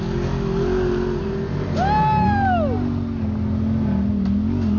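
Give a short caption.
Polaris RZR side-by-side engines running hard and revving up and down on a steep dirt and rock climb, the throttle rising and falling with the machine's progress.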